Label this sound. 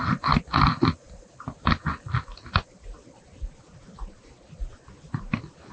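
handling noise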